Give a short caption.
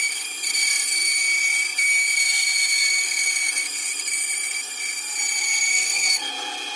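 Bandsaw running and cutting a wooden instrument back to shape as the board is fed through the blade, with a steady high whine.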